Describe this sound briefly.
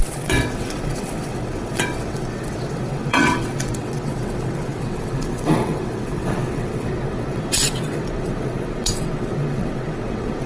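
Metal spoon clinking and scraping against a steel bowl and a pan as the fried tempering of mustard seeds and curry leaves is spooned onto the chutney. There are a few sharp clinks.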